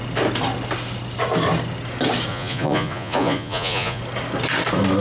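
Scattered light clicks and taps of plastic Heroclix miniatures on their round bases being picked up, set down and shuffled on a tabletop play mat.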